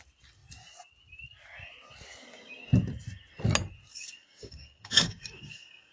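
Three heavy knocks and thumps in the second half, from handling and footsteps on the move, over short high chirps that repeat about twice a second throughout.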